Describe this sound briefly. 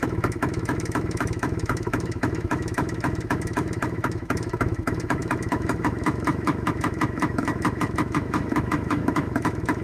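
1978 Suzuki TS185C's single-cylinder two-stroke engine running loud through its stock exhaust with the spark arrestor/silencer missing, idling with a steady rapid beat.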